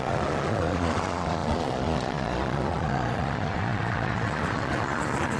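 A car passing on the street: its noise swells about half a second in with a slight falling pitch, then fades slowly over a steady background of traffic.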